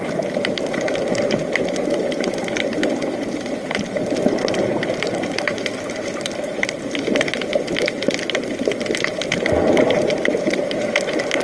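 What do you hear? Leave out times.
Underwater ambience picked up by an action camera below the surface.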